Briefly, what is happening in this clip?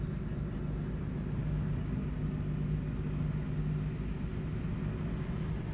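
Car engine and road noise heard from inside the cabin while driving: a steady low rumble with an engine drone whose pitch shifts a couple of times along the way.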